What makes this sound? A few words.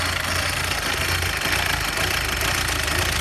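diesel engine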